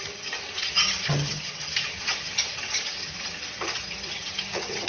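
Whole tilapia sizzling in hot oil in a frying pan, fried until cooked through, with a few sharp clicks of metal tongs against the pan, the loudest about a second in.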